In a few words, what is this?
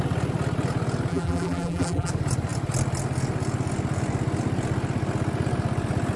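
tractor engine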